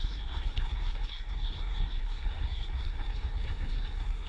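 Wind buffeting the microphone over the steady running and road noise of a large touring motorcycle under way.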